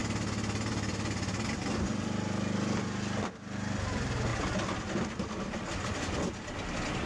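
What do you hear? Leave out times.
Boat motor running under way across choppy water, mixed with rushing water and wind on the microphone.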